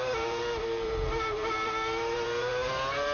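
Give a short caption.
Onboard sound of a Ferrari F2012 Formula One car's 2.4-litre V8 at full throttle, its pitch rising as it accelerates.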